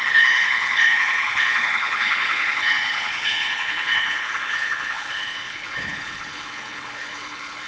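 Model Atlas GP7 locomotive's MRC sound decoder playing diesel-engine sound through its small speaker, mixed with the rolling of the model freight train on the track. The sound fades steadily as the train moves away.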